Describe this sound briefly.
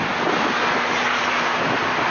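Traffic and wind noise on the open top deck of a moving sightseeing bus, with the bus's steady engine hum underneath.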